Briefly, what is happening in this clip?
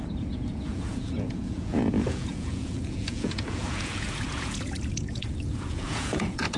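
A hooked bass splashing at the surface beside a fishing kayak as it is brought to the landing net, over a steady low background rumble.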